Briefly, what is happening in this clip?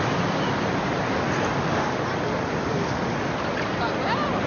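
Shallow seawater washing and lapping steadily around someone wading.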